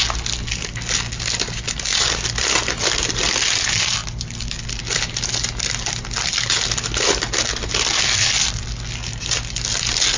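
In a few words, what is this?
foil wrapper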